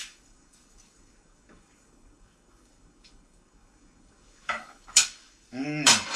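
Cutlery clinking and scraping faintly on a plate as a piece of pie is cut and eaten, with a sharp clink about five seconds in. A short voiced sound follows about a second later.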